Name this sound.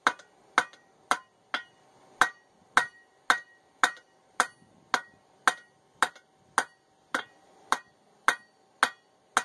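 hammer on anvil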